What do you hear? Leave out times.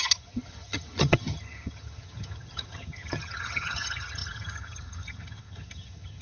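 A hard plastic cooler, a Mobi Garden Arctic Ice 17L, being handled.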